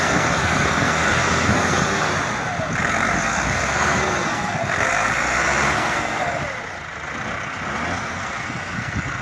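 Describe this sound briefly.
Massey Ferguson 385 tractor's diesel engine running.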